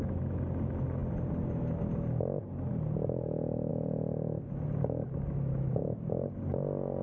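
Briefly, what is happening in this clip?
Vespa scooter engine running while riding.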